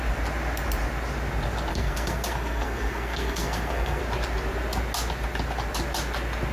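Irregular, scattered clicks of typing on a computer keyboard, over a low steady hum.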